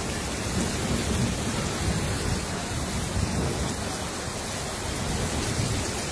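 Heavy rain pouring steadily onto a flooded street, with a low rumbling underneath.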